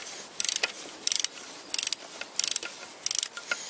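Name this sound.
ratchet wrench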